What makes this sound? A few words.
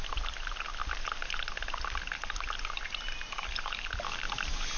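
pouring water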